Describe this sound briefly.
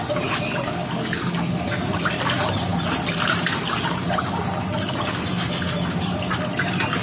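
Water trickling and dripping steadily into a small tarpaulin fish pond.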